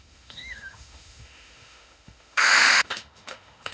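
A very young kitten mewing once, a short cry that rises and falls, about half a second in. Past the middle a loud burst of hiss cuts in and stops abruptly under half a second later, the loudest sound here, followed by a few light clicks.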